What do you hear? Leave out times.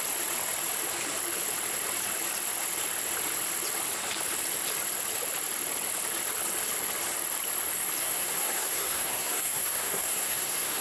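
Stream water flowing.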